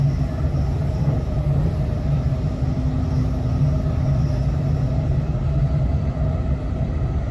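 Steady low rumble of a moving train, with a faint steady hum over it.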